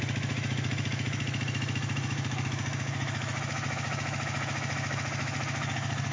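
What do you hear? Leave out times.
Yamaha R15 V3's single-cylinder four-stroke engine running just after a start.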